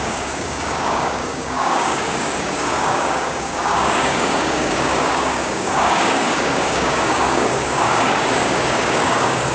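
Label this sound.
rowing machine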